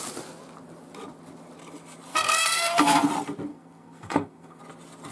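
Plastic tail light housing being handled on a wooden dresser top: a squeaky rub lasting under a second about two seconds in, then two light knocks.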